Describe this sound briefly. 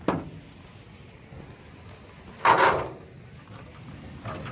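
Metal post of a fallen street sign knocking and scraping against a concrete sidewalk, in a string of short, irregular clanks and scrapes.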